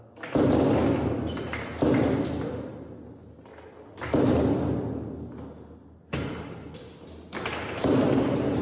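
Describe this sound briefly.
Foosball table in play.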